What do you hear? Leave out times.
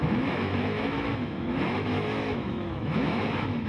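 Two drag cars launching and accelerating hard down the strip, engine pitch climbing and dropping back at each gear change.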